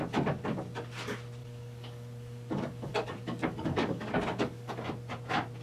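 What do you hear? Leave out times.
Sheet-metal work on a Triumph TR6's driveshaft tunnel panel as it is bent into shape and spot-welded. Many short clicks and knocks on the steel are heard.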